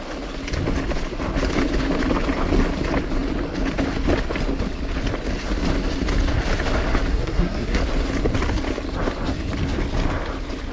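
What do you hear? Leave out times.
Mountain bike riding down a rough, leaf-covered trail: the tyres roll and crunch through dry fallen leaves, with a constant clatter of knocks and rattles as the bike goes over rocks and roots.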